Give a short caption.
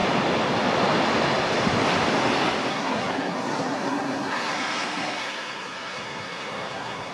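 Sea waves washing in and out on a shingle beach, swelling and ebbing.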